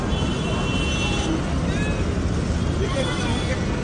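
Steady low rumble of a moving vehicle or road traffic, with faint voices mixed in and a brief high steady tone lasting about a second near the start.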